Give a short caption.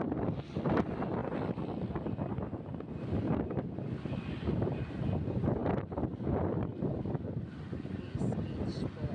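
Loud wind buffeting on the microphone over the rumble of a moving vehicle, rising and falling in gusts.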